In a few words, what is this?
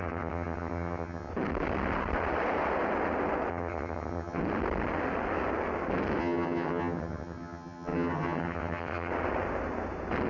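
anti-aircraft gun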